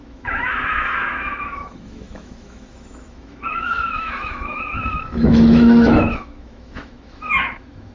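Bulldog puppies whining and crying in high, drawn-out calls, with a louder, lower cry about six seconds in and a short squeak near the end.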